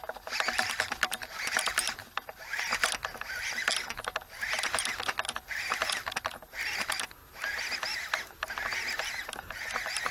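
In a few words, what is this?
goose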